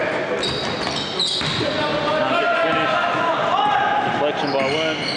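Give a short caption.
Live basketball game sounds in a gym: a ball bouncing on the hardwood court, repeated sharp impacts from play, and players' and spectators' voices calling out, all echoing in the hall.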